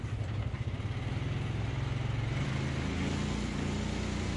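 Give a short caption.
Quad bike (ATV) engine running under way.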